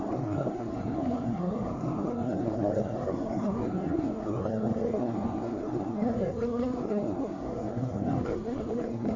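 Indistinct, unintelligible voice speech, muffled and buried in a steady low rumbling noise from a poor-quality recording.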